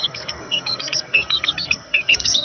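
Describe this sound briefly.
Grey partridge calling: many short, high calls in quick runs, over a faint hiss.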